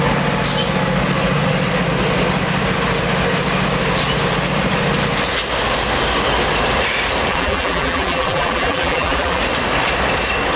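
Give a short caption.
Three CSX GE diesel-electric locomotives, an ES44DC and two C40-8Ws, passing close by with their diesel engines running. The engine drone changes as the units go past.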